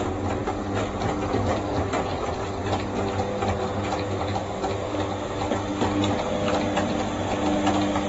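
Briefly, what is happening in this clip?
OO-gauge model tank locomotive (Oxford Rail GER N7) running along the track.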